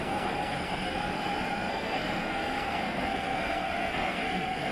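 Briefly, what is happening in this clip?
Prague Metro line B train (81-71M) running through the tunnel: steady wheel and running noise with a clear motor whine that climbs slightly, holds.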